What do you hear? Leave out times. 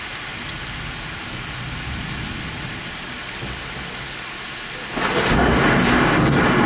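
Thunderstorm: steady rain.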